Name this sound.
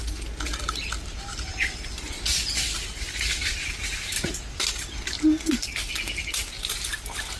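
leaves rustling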